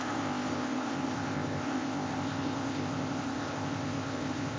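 Steady low hum with a faint hiss and no distinct events: background room tone.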